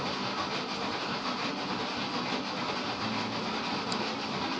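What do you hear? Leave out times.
Steady background hiss with a faint low hum and no speech.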